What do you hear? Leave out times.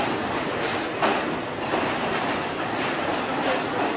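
Train running on rails: a steady rumble with a few sharp clacks of the wheels over rail joints.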